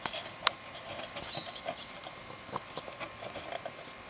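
Light metal clicks and scrapes as a 1/4-20 nut is turned and tightened by hand inside a soldered copper can. There is one sharper click under a second in and a short high squeak about one and a half seconds in.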